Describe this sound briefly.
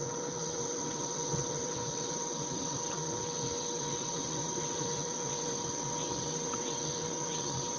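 Insects droning steadily from the wooded shore, with a faint steady hum underneath.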